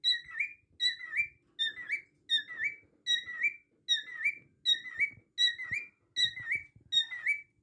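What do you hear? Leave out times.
Cockatiel calling over and over.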